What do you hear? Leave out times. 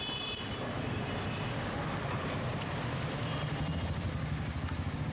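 Roadside street traffic with a steady engine rumble.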